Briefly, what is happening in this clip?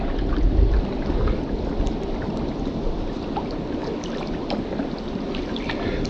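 Steady rush and gurgle of creek water in a rock pool, with small splashes and lapping from a swimmer.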